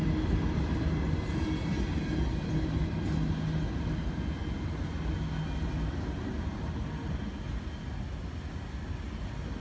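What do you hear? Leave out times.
CSX freight train's cars rolling past at close range, wheels rumbling on the rails.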